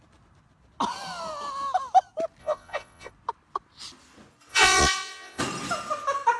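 A handheld air horn gives one short, loud blast about four seconds in. Before it, yelling and a run of short laughing bursts; after it, more yelling.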